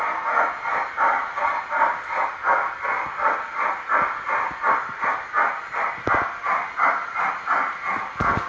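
Steam-locomotive chuffing from the sound unit of an LGB G-scale Union Pacific steam locomotive as it runs, a steady rhythm of about three chuffs a second with a hiss.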